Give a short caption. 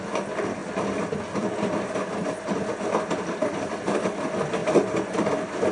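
Siemens IQ1430 washing machine turning its drum: a steady motor whine with the wet load sloshing and pattering inside.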